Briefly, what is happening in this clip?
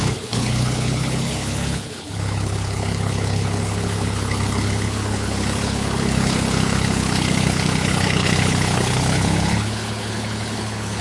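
Swaraj 834 XM tractor's diesel engine running hard, its pitch rising and falling as it is revved to drive the tractor out of deep mud where it is stuck.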